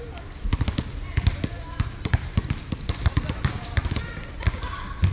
復興公園, 北投區, Taipei City - soundmap20121124-1
in the park, Play basketball, / Binaural Recordings
Taipei City, Taiwan, 24 November 2012